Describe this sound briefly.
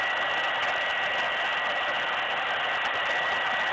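Hair dryer blowing steadily: a loud, even rushing hiss with a constant high-pitched whine.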